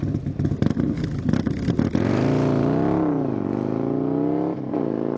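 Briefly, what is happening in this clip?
Harley-Davidson 120R V-twin (120 cubic inch) running through a Feuling triple-stepped 2-into-1 exhaust.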